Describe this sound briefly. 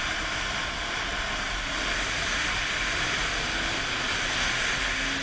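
Snowmobile running along a snow trail, heard from on board.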